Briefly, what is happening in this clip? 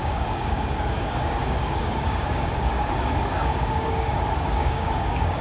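Metro train in an underground station.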